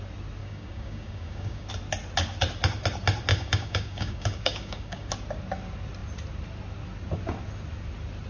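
A quick run of sharp clicking taps, about five a second, starting about one and a half seconds in and lasting some three and a half seconds, over a steady low hum.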